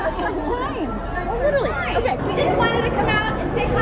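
Excited chatter: several women's voices talking and exclaiming over one another, with the murmur of a crowd in a large hall behind them.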